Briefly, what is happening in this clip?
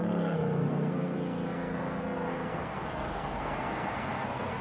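Road traffic noise.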